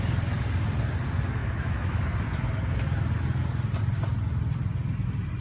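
Steady low outdoor rumble, with a few faint clicks in the second half.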